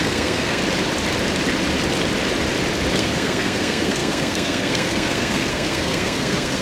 Soundscapes > Nature
Autumnal medium rain. Tascam PortaX8 (A/B config) and Behringer C2 stereo bar